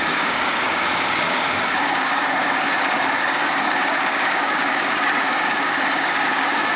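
An engine or motor running steadily, with no change in speed.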